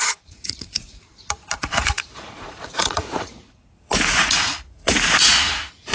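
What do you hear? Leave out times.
.22 LR shots from a CZ bolt-action rifle fired at reactive steel targets, each a sharp crack with a short ringing tail.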